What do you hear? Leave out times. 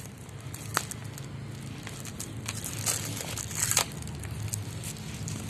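Thin plastic grafting tape crinkling and crackling as it is stretched and wrapped around an adenium graft union.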